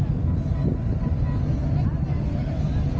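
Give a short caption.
Outdoor car-meet ambience: a steady low rumble of wind on the microphone and running car engines under scattered crowd chatter.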